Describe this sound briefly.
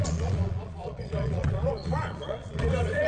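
Basketballs bouncing on a hardwood gym floor, irregular and overlapping as several players dribble at once, with voices talking in the background.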